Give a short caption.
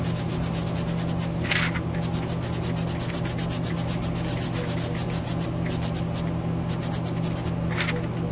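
Aerosol can of Plasti Dip rubber coating spraying a light tack coat in short hissing bursts, about seven spread across the span.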